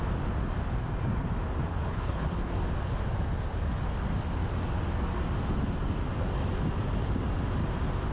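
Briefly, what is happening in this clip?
Wind rushing over an action camera's microphone on a moving motorbike, with the motorbike's engine and tyre noise underneath.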